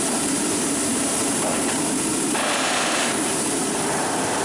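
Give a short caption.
Steady, loud machinery noise from hot riveting work under a steel ship hull.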